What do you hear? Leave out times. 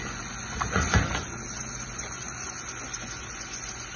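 Granny Smith apple slices sizzling in melted butter in a stainless steel saucepan, a steady hiss, with a wooden spoon stirring and scraping against the pan now and then.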